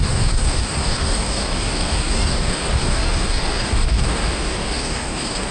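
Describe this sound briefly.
Field insects calling.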